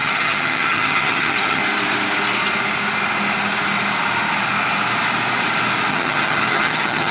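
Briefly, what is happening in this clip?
Massey Ferguson 7618 tractor's six-cylinder diesel engine running under load as it pulls a McHale F5500 round baler through hay, with the baler clattering and clicking.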